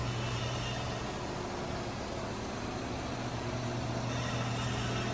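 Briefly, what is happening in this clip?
Steady low mechanical hum over an even hiss.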